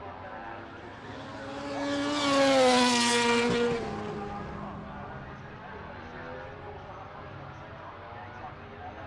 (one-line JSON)
{"title": "Unnamed Road, Derby, UK - British Motorcycle Grand Prix 2004 ... qualifying ...", "date": "2004-07-24 13:50:00", "description": "British Motorcycle Grand Prix 2004 ... qualifying part one ... one point mic to minidisk ...", "latitude": "52.83", "longitude": "-1.37", "altitude": "74", "timezone": "Europe/London"}